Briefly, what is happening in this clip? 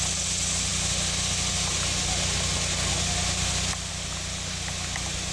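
A steady low engine drone, loud and unbroken.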